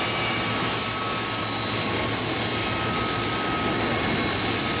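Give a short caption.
A McDonnell Douglas KC-10 Extender's three General Electric CF6 turbofans run at taxi power as the tanker rolls past close by. There is a steady rushing roar with a high whine on top.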